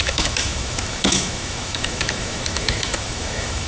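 Typing on a computer keyboard: scattered, uneven keystrokes, with a louder pair of key presses a little over a second in.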